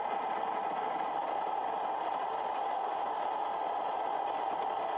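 Large stadium crowd cheering steadily, with no break, on an old radio broadcast recording that cuts off the high end.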